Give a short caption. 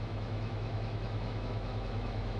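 V/Line diesel locomotive engine running.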